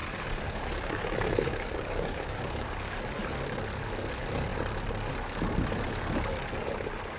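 Bow-mounted electric trolling motor running steadily at full speed on a nearly dead battery, under a steady rush of wind and water.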